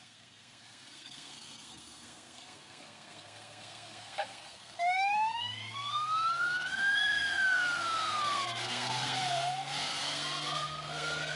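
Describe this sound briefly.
Star 266 fire truck approaching and passing on an emergency run: its engine grows louder.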